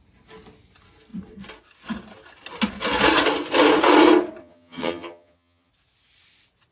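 Metal drain pan scraped across a concrete floor. A few light scrapes build to a loud stretch of scraping, which ends with a brief squeal.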